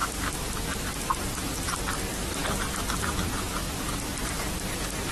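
Guinea pig chewing a salad of chopped carrot and lettuce: faint, quick crunching clicks, several a second.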